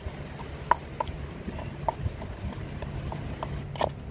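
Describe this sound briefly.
Pestle pounding chillies and garlic in a clay mortar.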